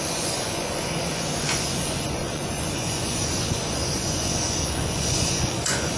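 Steady outdoor background rumble, with a sharp click near the end.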